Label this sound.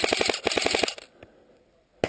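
airsoft gun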